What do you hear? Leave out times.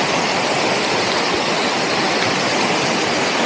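Steady rush of the Bovska Skaklya waterfall, a tall two-tier mountain fall, with a few faint short knocks.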